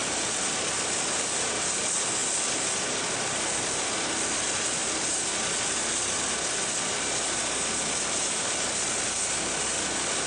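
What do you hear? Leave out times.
MD902 Explorer helicopter running on the ground with its main rotor turning: a steady rush of rotor and twin Pratt & Whitney 206E turboshaft engines, with a thin, high turbine whine held at one pitch.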